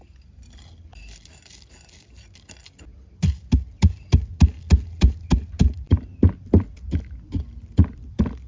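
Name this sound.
mortar and pestle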